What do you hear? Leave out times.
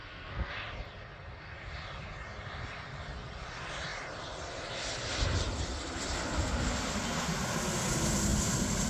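Twin-engine business jet on landing approach with its gear down, passing low overhead.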